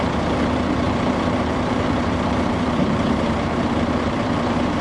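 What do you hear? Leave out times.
Foden cattle lorry's diesel engine running as it creeps forward.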